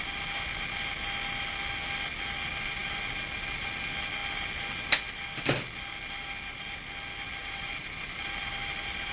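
Two sharp clicks about half a second apart, midway, as wire strippers cut and pull the insulation off a stranded copper wire. A steady high whine runs underneath throughout.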